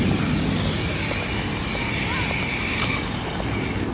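Outdoor city waterfront ambience: a steady low rumble with faint distant voices and a few faint high chirps.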